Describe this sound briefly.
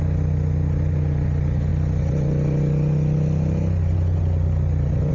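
Yamaha MT-07's 689 cc parallel-twin engine and exhaust running on the road. It rises in pitch again and again as it accelerates, broken by short drops at the gear changes and where the throttle is closed.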